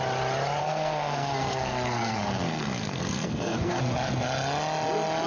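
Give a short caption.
Engine of a Suzuki Samurai mud truck on giant tractor tires, held at high revs as it lugs through deep mud.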